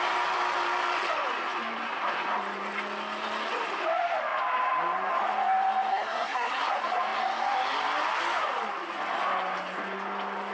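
Turbocharged 2JZ straight-six engine of a drift car, heard from inside the cabin, revving up and down repeatedly as the throttle is worked through the slides, with tyres squealing on the tarmac.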